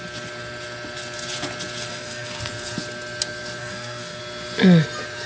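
Steady low electrical hum with a few faint ticks, and one brief voice sound falling in pitch about five seconds in.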